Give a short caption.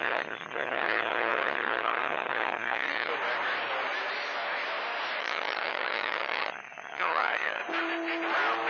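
CB radio receiving skip on channel 28: garbled, hard-to-follow voices talking over one another through static and fading.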